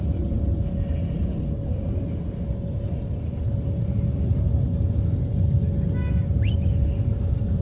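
Steady low outdoor rumble with a faint steady hum through it, and a brief rising squeak about six seconds in.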